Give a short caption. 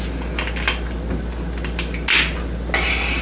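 A few sharp clicks and taps from a glass spice shaker being handled and shaken over a bowl while pepper is sprinkled on beaten egg.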